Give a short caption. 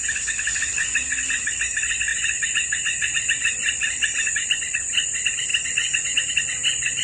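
Chorus of insects, crickets or cicadas.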